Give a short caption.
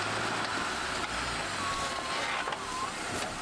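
Lifted Jeep's engine working under load as it crawls up a steep dirt hill climb.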